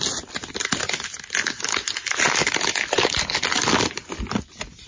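The wrapper of a 2020 Topps Heritage Minor League baseball card pack being torn open and crinkled and crumpled in the hands. The crackling thins out near the end.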